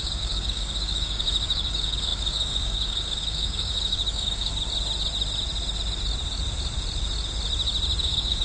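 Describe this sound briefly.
Night insects calling in chorus: a pulsing, high trill that swells and fades over a steadier, higher buzz, with a low steady rumble underneath.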